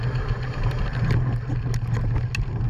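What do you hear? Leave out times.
Mountain bike riding down a rough dirt forest trail, heard from a handlebar-mounted camera: a steady low wind rumble on the microphone with constant rattling and clicking from the bike and tyres over the ground. It starts abruptly and stays loud.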